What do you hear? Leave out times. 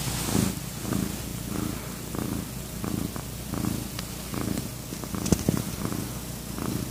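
Calico cat purring quietly while being stroked.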